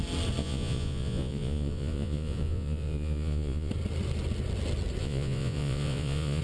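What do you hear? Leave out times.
Honda VTR1000 SP-1's litre V-twin engine pulling under way, its pitch rising and falling several times as it accelerates, shifts and eases off, over a steady rush of wind and road noise.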